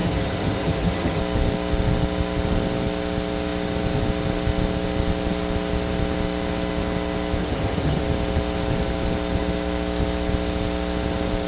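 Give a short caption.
Steady electrical mains hum, a stack of unchanging tones with a hiss over it, the only sound on the soundtrack.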